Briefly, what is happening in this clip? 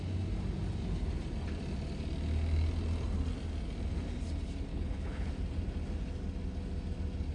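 Stagecoach London bus running, heard on board: a steady low drone from the engine and air compressor.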